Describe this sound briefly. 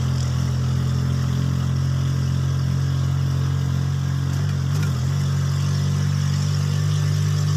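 A vehicle engine running steadily with a low hum, its pitch shifting slightly a few times.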